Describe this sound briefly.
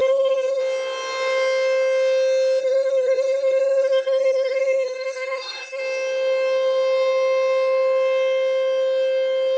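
ASC T-128 rotating mechanical siren sounding its steady single-tone alert during a full three-minute test. The pitch holds level while the loudness swells and dips as the horn turns.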